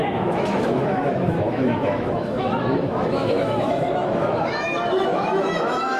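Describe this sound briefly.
Voices at a football match: several people shouting and calling over one another.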